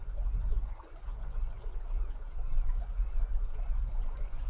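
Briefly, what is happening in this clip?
Steady rush of river water, with a deep low rumble under it.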